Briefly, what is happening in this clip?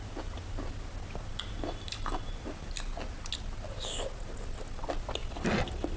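A person chewing and eating with their fingers: many short, irregular mouth clicks and chewing sounds, over a steady low hum.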